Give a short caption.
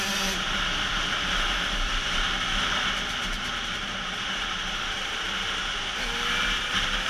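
KTM 85 SX two-stroke engine under way, revs climbing sharply several times and sagging between, with a dense rushing noise from wind on the helmet-mounted microphone.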